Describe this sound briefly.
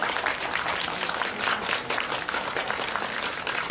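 Audience applauding: many hands clapping at once, starting suddenly and keeping up steadily.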